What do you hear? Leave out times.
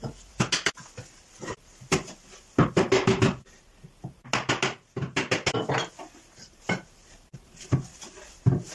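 A small hammer knocking on wood as box joints are tapped together: quick runs of several blows early on.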